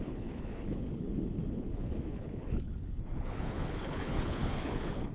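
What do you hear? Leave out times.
Wind rushing over an action camera's microphone in flight under a tandem paraglider: a loud, low, gusty buffeting that swells and dips.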